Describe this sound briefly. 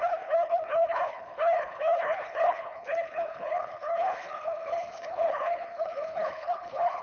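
A pack of beagles baying in quick, overlapping calls as they run a rabbit's scent trail.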